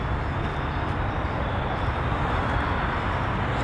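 Steady outdoor background noise: a low, even hum of distant road traffic, with no distinct events.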